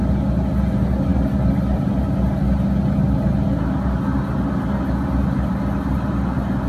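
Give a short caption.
Excavator's diesel engine running at a steady speed: a constant low hum that neither revs up nor dies down.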